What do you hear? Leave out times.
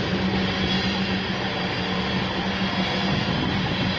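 Long freight train passing close by.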